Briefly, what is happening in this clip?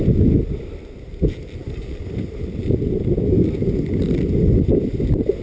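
Wind buffeting the microphone of a camera carried while skiing downhill: a low, gusty rumble that swells and falls, with skis sliding on the packed snow.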